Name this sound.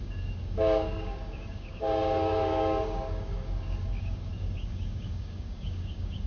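train horn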